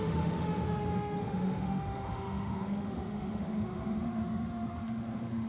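Fire engine pulling away, its siren sounding one long tone that slides slowly down in pitch over the engine's steady running, the whole getting gradually quieter as the truck recedes.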